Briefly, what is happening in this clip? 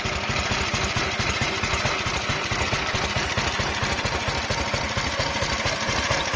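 1947 Harley-Davidson Knucklehead's overhead-valve V-twin engine idling steadily through its chrome exhaust pipes, an even run of firing pulses.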